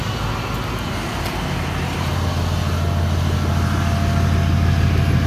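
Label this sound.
car exhaust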